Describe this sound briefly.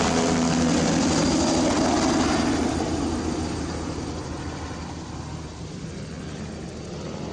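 Bell 206 JetRanger helicopter, its two-bladed main rotor and turboshaft engine, flying low overhead.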